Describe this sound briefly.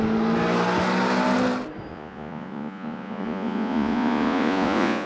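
Historic formula racing cars accelerating out of a corner and passing one after another, their engines climbing in pitch and dropping back at each upshift, several times over.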